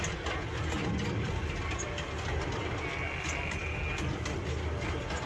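Miniature train running along its track: a steady low engine rumble with scattered clicks and rattles from the moving cars. A thin, high squeal lasts about a second a little past the middle.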